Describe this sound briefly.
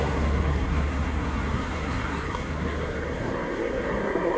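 A car passing by.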